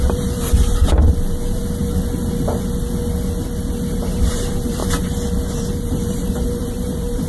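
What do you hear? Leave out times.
A cat shifting and rubbing its fur against the phone's microphone: scattered rustling and scraping.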